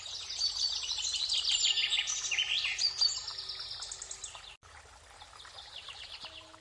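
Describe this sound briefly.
Wild birds chirping.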